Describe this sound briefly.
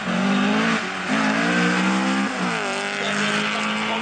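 Cars launching off a drag-strip start line: engines revving hard, the note climbing and dropping back a few times, with tyres squealing as they spin and smoke.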